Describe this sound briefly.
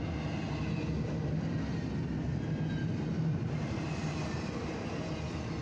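Norfolk Southern intermodal freight train's double-stack container cars and trailer flatcars rolling past close by: a steady rumble of steel wheels on rail with rhythmic clickety-clack as the wheels cross rail joints.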